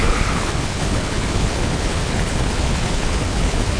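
Steady hiss of a voice-over microphone's background noise, with no distinct events.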